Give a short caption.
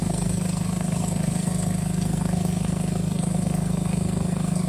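Boat motor running at a steady speed, a low, even drone that does not change.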